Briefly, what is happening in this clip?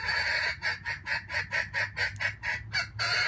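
Red junglefowl cackling.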